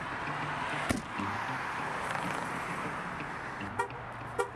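A car passing close by on a street, a steady rush of engine and tyre noise, with a sharp click about a second in and a quick run of short sharp sounds near the end.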